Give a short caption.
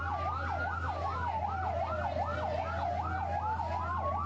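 Two fire truck sirens sounding together without a break.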